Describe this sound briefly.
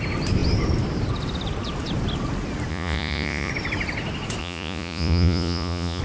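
Forest ambience: songbirds singing.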